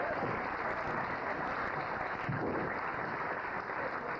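Small crowd clapping and shouting: a steady din of applause mixed with voices.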